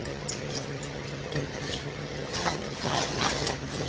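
Plastic shopping bag rustling as it is handled and opened, with a light knock about one and a half seconds in.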